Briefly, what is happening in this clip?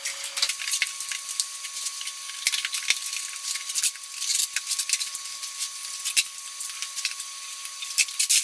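Waterproofing sheet membrane being pulled up and torn away from plywood.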